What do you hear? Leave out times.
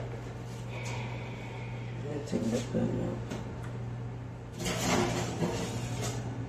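Kitchen handling sounds over a steady low hum.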